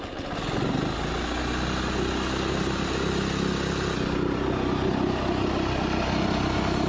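1980s Honda 2 hp four-stroke outboard motor firing up on the choke with fresh fuel, then running steadily from about half a second in. The motor has only a forward gear, so its propeller spins in the bucket of water while it runs.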